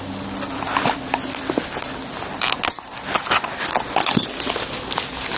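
Scissors and plastic packaging being handled while the package is opened: scattered sharp clicks and crackles that grow denser in the second half.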